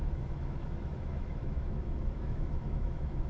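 A car driving along a street: a steady low rumble of engine and tyre noise.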